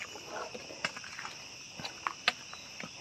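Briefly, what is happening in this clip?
Steady high-pitched drone of rainforest insects, with scattered sharp taps and footsteps on the sandy trail.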